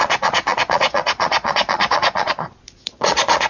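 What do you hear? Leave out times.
Scratching the silver latex coating off a lottery scratchcard.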